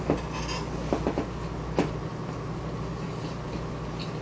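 A few light clicks of a fork against a plastic takeout tray of food in the first two seconds, over a steady low hum.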